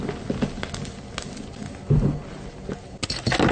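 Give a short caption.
Dyed chalk blocks being crushed and crumbled by hand into powder, with a run of irregular crunches and soft squeezes.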